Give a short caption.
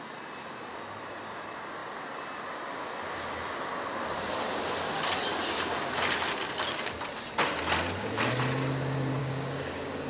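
Outdoor traffic noise.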